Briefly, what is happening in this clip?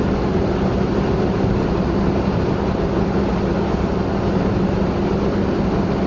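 Honda N-BOX Custom kei car at a steady expressway cruise: its 660 cc turbocharged three-cylinder engine holds one even hum under constant tyre and road noise.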